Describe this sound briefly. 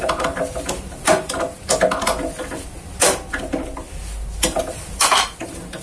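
Irregular metallic clicks and taps, a few with a short ring, as a twist drill bit is fitted and tightened into a drill press chuck.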